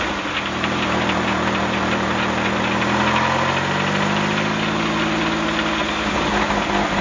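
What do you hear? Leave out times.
GM Series II 3800 V6 running in a mid-engine Pontiac Fiero, heard from under the car.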